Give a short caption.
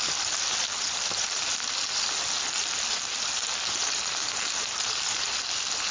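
Ribeye steak frying in rendered beef fat in a pan: a steady sizzle with fine crackles.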